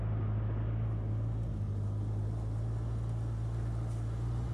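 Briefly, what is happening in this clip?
A vehicle's engine runs steadily while driving along a grassy trail.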